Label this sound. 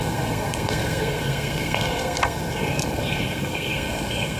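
owlet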